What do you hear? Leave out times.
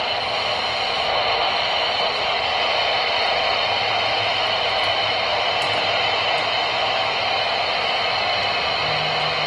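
Static hiss from a Voyage CB radio's speaker on the AM band, with no station on the channel.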